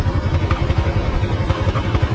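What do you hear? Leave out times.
Motorcycle engine running steadily, with a fast, even exhaust beat.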